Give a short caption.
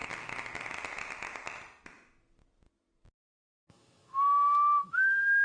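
A person whistling four long notes.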